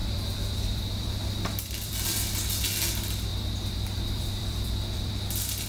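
Cloth and small objects handled on a glass-topped table: rustling with light clicks, a longer stretch about one and a half seconds in and a short one near the end, over a steady low hum.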